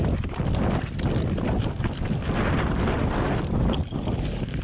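Mountain bike rolling downhill over loose shale: tyres crunching and clattering over the stones, with the bike rattling and wind buffeting the microphone.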